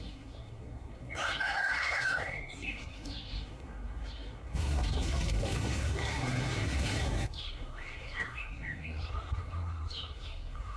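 A rooster crows once, about a second in. Then tap water runs onto a metal tray for about three seconds, and small birds chirp faintly near the end.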